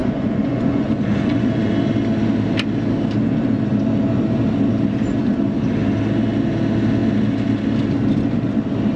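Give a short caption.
Bobcat E42 mini excavator's diesel engine running steadily under work.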